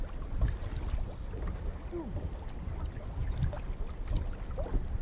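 Wind rumbling on the microphone over water lapping against a small kayak's hull, with a few light ticks and knocks.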